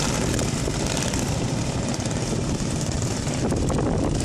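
A pack of racing lawn mowers' small engines running hard together, a loud steady buzzing drone.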